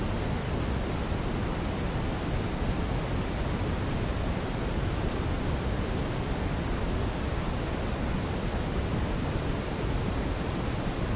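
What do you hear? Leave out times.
Loud, steady hiss-like noise, even across all pitches and unchanging.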